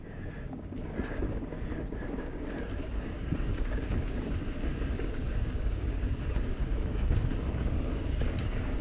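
Mountain bike riding fast down a dirt forest singletrack: a steady rush of wind and tyre rumble with rattles from the bike, louder from about two and a half seconds in.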